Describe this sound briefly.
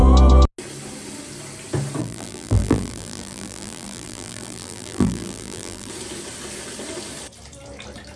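Water running from a bathtub spout into a plastic spin-mop bucket.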